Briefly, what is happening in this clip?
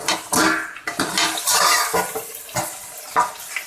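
Steel bowl lid and utensils clanking and scraping against an iron kadhai as the lid is handled and lifted off the cooking chicken.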